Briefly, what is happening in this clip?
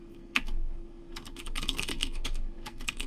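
Typing on a computer keyboard, in several quick runs of keystrokes with short pauses between them.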